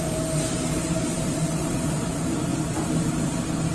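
Steady low drone of a commercial kitchen: the gas range's open burners and ventilation running, with a constant hum and no distinct events.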